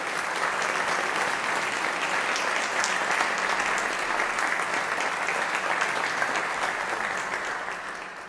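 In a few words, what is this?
applause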